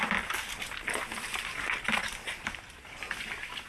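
Irregular crunching and scraping of footsteps on loose stones and gravel.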